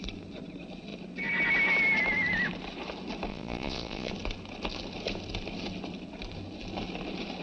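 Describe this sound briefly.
Horses walking on a rocky trail, hooves clopping irregularly.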